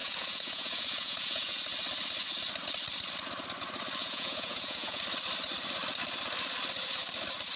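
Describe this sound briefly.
Home-built circular sawmill's spinning blade ripping a sengon (albasia) log into square timbers.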